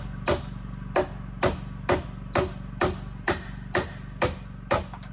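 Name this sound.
drill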